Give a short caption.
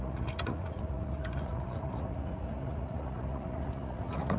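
A few light metallic clicks and taps as a stainless steel fender basket and its U-bolt hardware are fitted by hand to a boat's bow rail, over a steady low hum with a faint constant tone.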